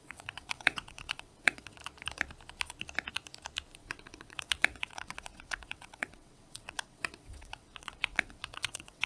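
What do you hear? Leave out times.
Fast touch-typing on a NK65 Superuser Edition 65% custom mechanical keyboard with lubed Gateron Milky Yellow linear switches and PBT keycaps.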